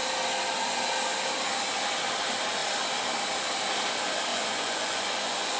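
Hand-held hair dryer blowing steadily: an even rush of air with a faint steady whine.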